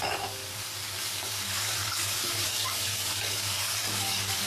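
Raw chicken breast pieces frying in hot oil in a stainless steel pot, a steady sizzle, as a wooden spoon stirs them with small knocks and scrapes against the pot.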